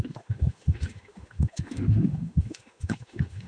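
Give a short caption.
Muffled underwater water noise picked up by a camera held below the surface: an irregular low sloshing and rumbling of moving water, broken by many small clicks and knocks.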